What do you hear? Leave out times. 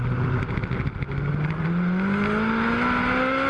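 Yamaha R1 sportbike's inline-four engine heard onboard at track pace.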